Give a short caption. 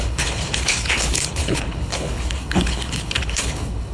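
Origami paper being folded and creased by hand: faint, irregular crinkling and crackling.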